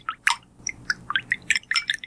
Sound effects > Objects / House appliances
A short recording of a mug of water being stirred by a wooden chopstick.